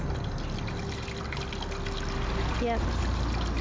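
Waste water from an illegally plumbed sink and washing machine pouring and trickling steadily out of a drain pipe onto the ground: the sink discharges straight outside instead of into a sewer. A low rumble joins about halfway through.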